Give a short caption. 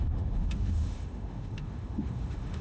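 A Subaru car driving off-road through deep snow: a steady low rumble from the engine and tyres, broken by sharp knocks and rattles as the car jolts along.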